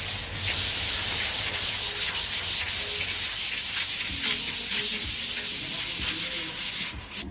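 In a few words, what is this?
sandpaper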